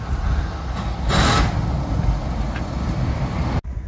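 Outdoor background noise: a steady low rumble with one brief, louder rushing sound about one and a half seconds in. It cuts off abruptly just before the end.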